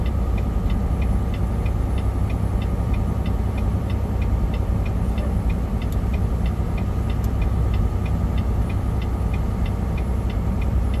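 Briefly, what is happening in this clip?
Steady low drone of a truck's engine and road noise heard inside the cab while driving.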